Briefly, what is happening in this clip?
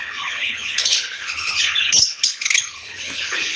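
A room of caged cockatiels and peach-faced lovebirds chirping and calling constantly, with repeated bursts of wings flapping.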